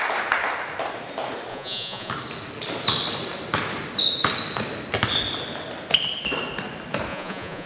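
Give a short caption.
Basketball game play on a hardwood gym floor: sneakers squeaking in short high chirps and the ball bouncing, echoing in the gym, with faint voices.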